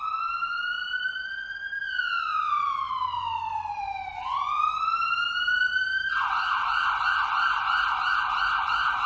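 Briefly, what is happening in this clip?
Ambulance siren on a slow wail.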